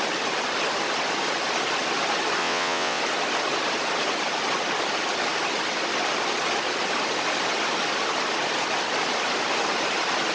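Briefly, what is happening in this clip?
Steady, even hiss of rain falling, unchanging and with no pauses.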